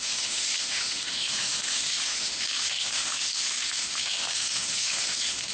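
A stream of water poured onto leafy plants and potting soil in a fabric grow bag, splashing steadily.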